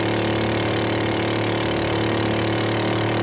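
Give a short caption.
Small single-cylinder engine of a homemade plastic-drum boat running steadily under way, driving the propeller.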